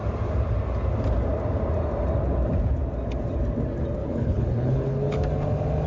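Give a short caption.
Car on the move: steady engine and road noise.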